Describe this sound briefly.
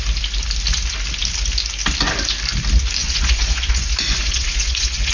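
Potato noodles and corn-flake-coated sausages sizzling as they fry in oil in a pan: a steady hiss, with scattered clicks as the food is turned in the pan.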